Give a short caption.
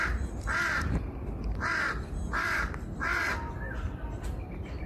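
A crow cawing.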